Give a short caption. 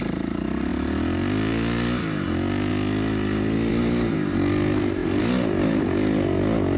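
Dirt bike engine heard up close from the bike itself.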